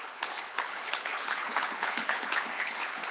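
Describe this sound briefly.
A congregation applauding.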